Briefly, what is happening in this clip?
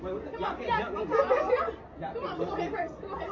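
Several teenagers talking over one another in lively chatter.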